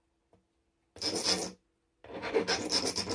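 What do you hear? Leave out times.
Hand file rasping around the stainless-steel rim of a Dallas iButton Thermochron datalogger's can, filing off the clip-in rim so the top of the case comes off. Quick scraping strokes come in six bouts with short pauses between them.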